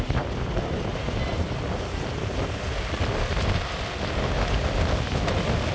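Wind buffeting the microphone: a steady, low rushing rumble that rises and falls without a break.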